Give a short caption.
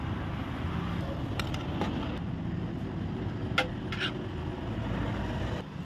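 Steady road traffic noise from passing vehicles.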